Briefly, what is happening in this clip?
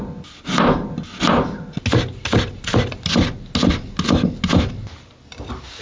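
A Global chef's knife cutting a carrot into thin julienne strips on a cutting board.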